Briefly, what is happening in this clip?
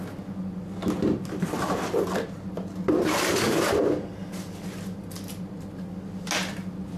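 Irregular knocks, scrapes and cardboard rustling as a box of sealed lead-acid UPS batteries is handled.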